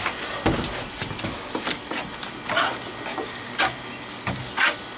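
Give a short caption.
A hand spreader scraping thick epoxy filler paste over fiberglass, in irregular strokes with a few louder scrapes.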